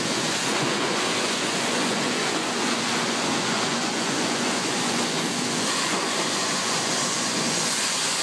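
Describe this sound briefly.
Steady, loud din of hardwood sawmill machinery: conveyors, chain transfers and live rollers moving sawn cants, with a low hum that comes and goes.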